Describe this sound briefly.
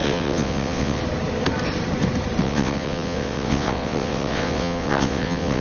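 Room tone of a large hall: a steady hum with scattered faint clicks and rustles.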